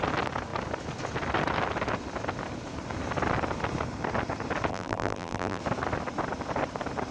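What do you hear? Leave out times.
Wind buffeting the microphone in uneven gusts over the low, steady running of a vehicle driving slowly on a gravel dirt road.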